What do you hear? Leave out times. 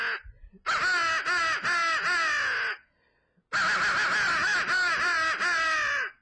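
Mouth-blown crow call worked in a long, nearly continuous run of rapid, raspy caws, imitating a fighting or excited crow.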